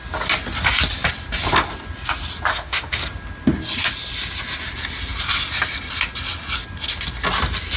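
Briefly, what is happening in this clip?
A sheet of paper being folded, creased and torn by hand: intermittent crisp rustling and rubbing.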